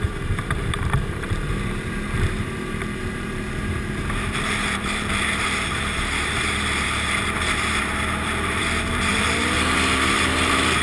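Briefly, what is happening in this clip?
Motorcycle engine running at road speed, with wind rushing over the action camera's microphone.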